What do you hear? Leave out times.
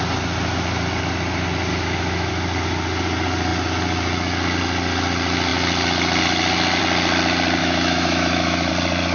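Heavy road-building machine's diesel engine running steadily at a constant level.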